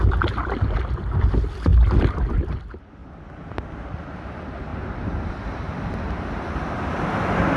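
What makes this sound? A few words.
ocean waves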